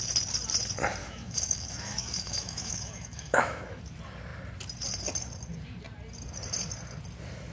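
Soft intermittent jingling from a toy being shaken, coming and going in short spells, with two brief voice sounds: one about a second in and a louder one near the middle.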